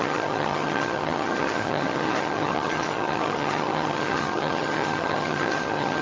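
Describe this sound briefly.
Heidelberg GTO 52 sheet-fed offset printing press running: a steady, loud mechanical clatter of gears and feeder mechanisms with regular clicks and a thin high tone that comes and goes.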